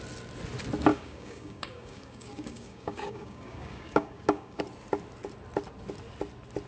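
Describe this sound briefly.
A knife chopping on a cutting board: a few separate knocks.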